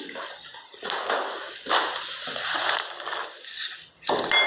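Footsteps and handling crunching on rubble and grit on a debris-covered concrete floor, a few separate crunches about a second apart. A sharp clink near the end rings briefly.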